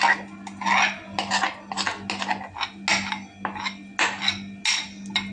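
A metal spoon scraping and clinking against a bowl in a string of short strokes, about two a second, as thick semolina dhokla batter is scraped out into a greased tin. A low steady hum runs underneath.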